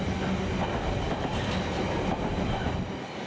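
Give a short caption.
Freightliner Class 70 diesel locomotive, with its GE PowerHaul V16 engine, approaching and passing.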